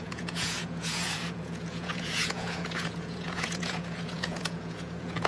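Soft rustling and brushing of stiff, painted paper pages as a handmade altered book is handled and its taped doors pressed and swung open, with a few light clicks near the end.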